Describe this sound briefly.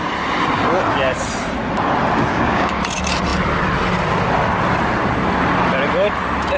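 A motor vehicle's engine running close by over road traffic noise.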